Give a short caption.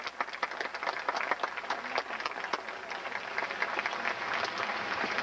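Audience applauding.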